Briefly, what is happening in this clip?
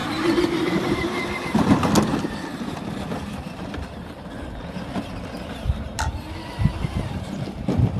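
Power Wheels ride-on Jeep's two stock brushed electric motors and gearboxes whining as it is driven by radio control over a lawn.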